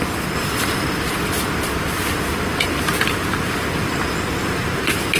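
Helinox rocking feet being clipped onto the aluminium legs of a Helinox Chair One: a small click about two and a half seconds in, a few faint ticks, then two sharp snaps a quarter of a second apart near the end as the foot seats on the legs, over a steady background hiss.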